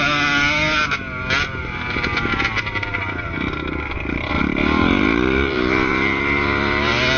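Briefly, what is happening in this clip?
Kawasaki KDX 125 two-stroke single-cylinder dirt bike engine heard on board while riding, revving up and dropping back again and again as the throttle is opened and closed through the gears.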